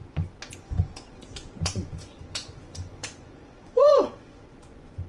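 Close-miked mouth sounds of eating: a run of sharp wet clicks and smacks, two or three a second, each with a soft low thump. About three and a half seconds in comes one short, high vocal sound that rises and falls in pitch.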